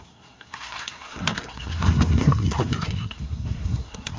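Water splashing and sloshing as a hooked crappie is played at the surface beside the boat, starting about one and a half seconds in, with a low rumble and many small knocks.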